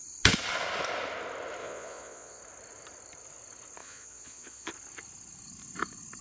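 A single shot from a Beretta 1301 Tactical 12-gauge semi-automatic shotgun firing buckshot, about half a second in. The sharp report echoes and fades over about two seconds. A steady high insect drone runs underneath, and a few light clicks come near the end.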